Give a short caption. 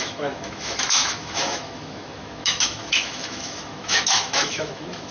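Scattered short clacks, knocks and scuffs of a rifle being handled and of shoes on a hard floor, as a man pivots on the spot and raises the rifle to his shoulder.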